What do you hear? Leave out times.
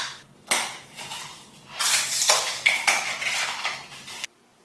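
A small false-eyelash box and its plastic packaging being handled and opened by hand.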